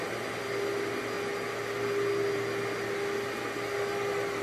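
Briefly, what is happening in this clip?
Workhorse commercial upright vacuum cleaner running steadily while pushed over carpet, its motor giving a constant hum over a loud rush of suction; the hum wavers briefly a few times.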